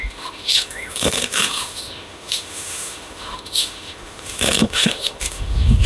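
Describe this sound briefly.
Food preparation on a wooden board: a knife cracking through cauliflower florets and fresh parsley being torn and chopped, heard as scattered crisp snaps and crunches.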